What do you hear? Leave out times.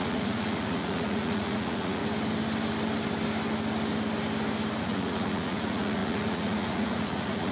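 Wake boat's engine running at a steady cruising speed, a constant hum under the rushing wash of its wake.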